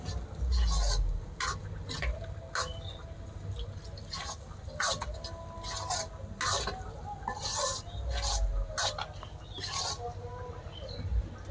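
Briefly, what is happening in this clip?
Metal spatula stirring leafy greens in a black iron karahi, with many short clinks and knocks of metal against the pan and the steel bowl.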